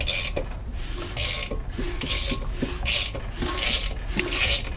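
Socket ratchet on the crank bolt turning over a GM Ecotec four-cylinder short block, its pawl rasping in short strokes about every 0.7 seconds, six or so in all. The crankshaft turns super smooth, with no binding in the bottom end.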